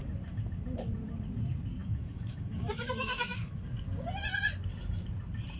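Goats bleating twice in a pen: a longer, quavering bleat about three seconds in, then a shorter, higher one about a second later.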